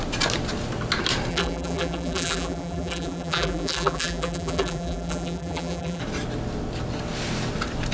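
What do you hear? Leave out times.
Light, scattered clicks and taps of small parts and tools being handled during maintenance work on a Caliburn Nerf blaster, some in quick clusters with quiet gaps between.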